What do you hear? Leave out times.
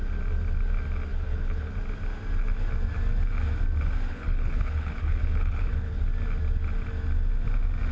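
Arctic Cat snowmobile engine running under way along a trail, with wind buffeting the microphone.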